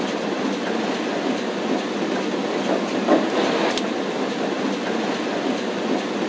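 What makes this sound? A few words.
printing press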